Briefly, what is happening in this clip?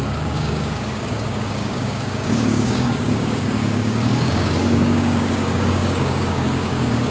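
Suzuki Jimny off-roaders' engines running as they crawl through a muddy stream crossing.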